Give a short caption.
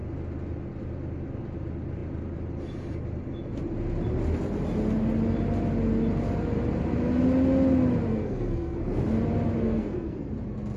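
Volvo B7TL double-decker bus heard from the upper deck: a steady low hum.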